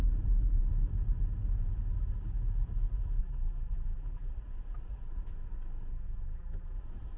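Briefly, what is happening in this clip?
A car driving, heard from inside the cabin.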